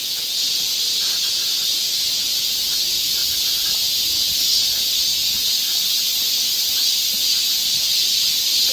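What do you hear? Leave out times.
Chorus of cicadas.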